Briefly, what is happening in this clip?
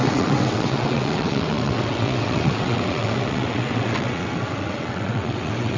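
SANY SY365H hydraulic excavator's diesel engine running steadily while the machine digs, slowly easing in level.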